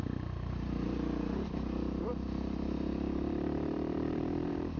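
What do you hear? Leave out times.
Husqvarna 701 Supermoto's single-cylinder four-stroke engine under way on the road. Its pitch climbs as it accelerates and drops back at each gear change.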